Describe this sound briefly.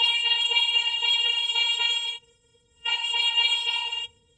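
Garrett ACE 400i metal detector sounding its target tone for a 2 Reichsmark silver coin passed under the coil.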